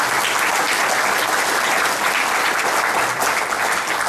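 Lecture audience applauding: many hands clapping in a dense, steady patter that begins to thin out near the end.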